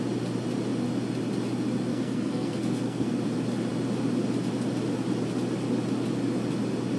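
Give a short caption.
Steady cabin noise of a regional airliner in its climb after take-off: engine and airflow rumble with a constant low hum, growing slightly louder over the stretch.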